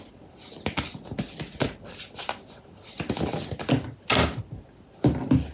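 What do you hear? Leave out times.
Oracle card deck shuffled by hand: quick repeated papery rustles and flicks of the cards.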